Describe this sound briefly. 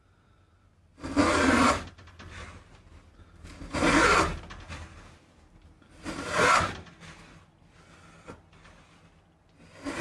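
Antique D R Barton wooden plow plane cutting a groove along the edge of a wooden board, one rasping stroke after another.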